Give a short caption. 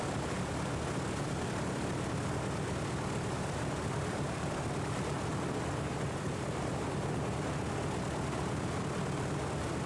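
Nine-cylinder Shvetsov ASh-62IR radial engines of a Lisunov Li-2.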